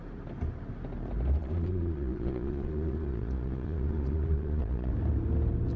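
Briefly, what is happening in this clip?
A car driving, with a steady low engine and road rumble and a hum that wavers in pitch.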